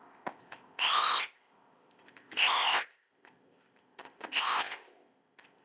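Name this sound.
impact wrench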